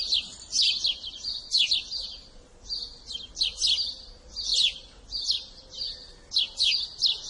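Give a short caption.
House sparrow chirping.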